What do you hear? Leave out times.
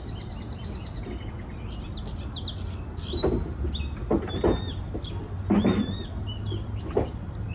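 Small birds chirping and calling on and off throughout, over a faint steady low hum.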